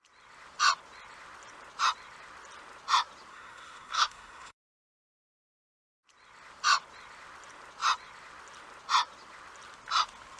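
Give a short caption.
Egyptian goose calling.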